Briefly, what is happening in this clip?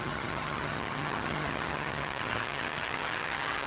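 Road traffic on a town street: cars driving past with tyre and engine noise.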